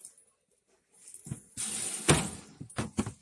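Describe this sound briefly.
Rigid cardboard storage boxes being shifted and set down on a metal store shelf: a few faint clicks.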